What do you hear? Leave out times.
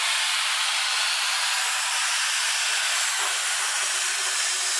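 Cutting torch hissing steadily as it burns through a thick steel H-beam, throwing off sparks and molten slag.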